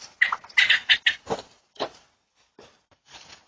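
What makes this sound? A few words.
animal call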